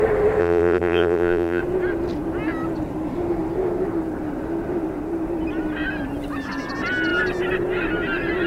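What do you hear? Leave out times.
A flock of geese calling.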